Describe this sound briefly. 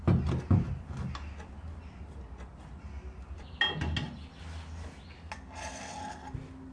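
Steel parts of a small-wheel belt-grinder attachment handled and fitted together on a workbench.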